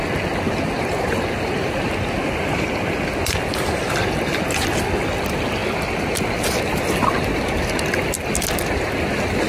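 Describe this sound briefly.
Shallow river water running steadily over pebbles.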